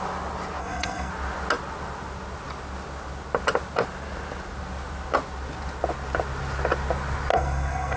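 Screwdriver clicking and tapping against the hard plastic engine cover of a 2001 Renault Scenic as it works at the cover's fasteners: about a dozen irregular sharp clicks, the loudest near the end.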